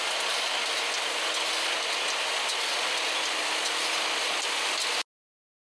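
1956 Ferguson 40 tractor's four-cylinder engine running under load as it drives a 1954 Ferguson square baler through the PTO while it picks up hay, a steady mechanical clatter with light regular ticking. The sound stops abruptly about four and a half seconds in.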